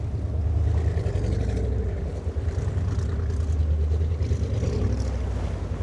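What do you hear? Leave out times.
Wind rumbling on the microphone over waves and surf, with powerboat engines running through the rough inlet.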